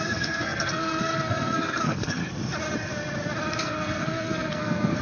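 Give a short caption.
iZip electric bike's 24-volt power-assist motor running under way with a steady whine.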